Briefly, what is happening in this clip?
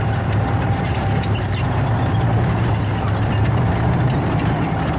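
T-34 tank's V12 diesel engine running as the tank drives, its note shifting up and down, with the clatter of its steel tracks.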